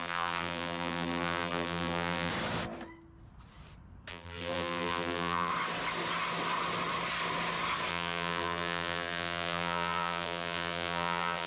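Pressure washer spraying water onto a mower: a steady loud hiss of the jet over a low hum. It cuts out about two and a half seconds in, resumes a second and a half later, and stops again at the end, as the trigger is released.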